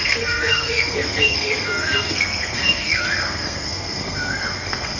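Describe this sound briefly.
Outdoor dawn ambience: a steady high chirring of crickets or other insects.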